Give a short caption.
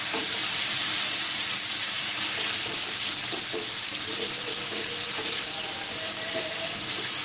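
Masala paste of tomato, chilli and ginger with spices frying in oil in a pan, sizzling and bubbling steadily, with a few light clicks.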